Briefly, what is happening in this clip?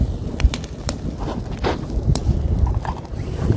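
Open wood fire crackling under a grill, with sharp irregular pops over a low steady rumble.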